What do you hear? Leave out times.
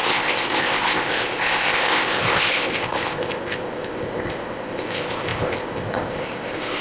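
Plastic packaging being crumpled and pulled off a new electric filter coffee maker, in stretches of crinkling.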